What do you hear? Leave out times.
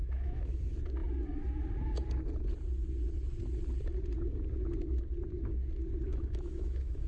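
Mountain bike ridden fast along a dirt forest singletrack: constant low rumble of wind buffeting the camera microphone and tyres on the dirt, with scattered sharp clicks and rattles from the bike over the rough trail.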